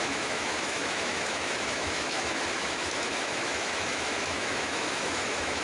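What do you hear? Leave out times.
Steady rain falling, an even hiss that does not let up.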